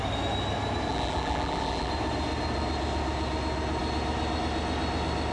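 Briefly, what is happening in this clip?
Class 66 diesel locomotive's EMD two-stroke V12 engine running.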